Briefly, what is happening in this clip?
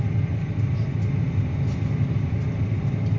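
Claas Axion 850 tractor's six-cylinder diesel engine running steadily under load, pulling a Kuhn Varimaster reversible plough through the soil.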